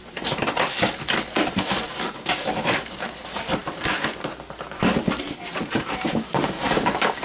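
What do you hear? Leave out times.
Cardboard box of a model-train set being handled and opened: scraping, rustling and tapping of the cardboard flaps and packaging.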